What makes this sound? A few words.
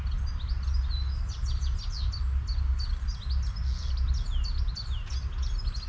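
bird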